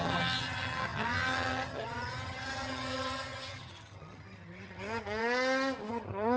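Snowmobile engine revving hard, its pitch repeatedly dipping and climbing again as the throttle is worked to push up through deep powder. The sound fades about three and a half seconds in, then an engine revs up loud again near the end.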